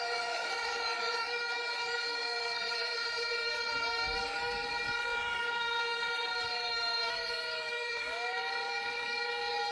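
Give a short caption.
Horns at a street rally, one steady blaring horn tone held throughout.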